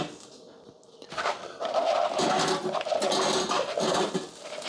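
Crinkle-cut French fries poured from a plastic bowl, clattering onto the air fryer basket of an Instant indoor grill. A few clicks of the basket being handled come first, and the pile of fries rattles down from about one and a half seconds in until near the end.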